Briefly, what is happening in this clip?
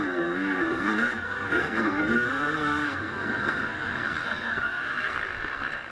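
Single-cylinder two-stroke engine of a 1989 Honda CR250 motocross bike, heard onboard while racing. It revs up and down, its pitch rising and falling repeatedly as the rider accelerates and backs off.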